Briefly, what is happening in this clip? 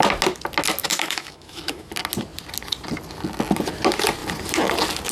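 Scissors cutting into a doll's toy box.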